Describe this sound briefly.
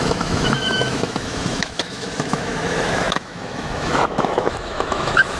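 Skateboard wheels rolling over concrete, a steady rolling rumble broken by a few sharp knocks of the board.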